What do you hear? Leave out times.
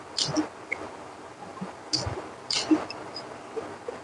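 Close-miked eating sounds: sparse soft, wet clicks and squishes at irregular intervals, from fingers working through fried rice and from the mouth chewing.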